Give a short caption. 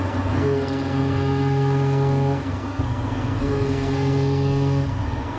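Tormach 770M CNC mill roughing 6061 aluminum with an end mill.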